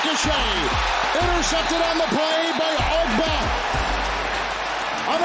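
Stadium crowd cheering an interception, heard through the TV broadcast: many overlapping shouting voices over a steady crowd roar.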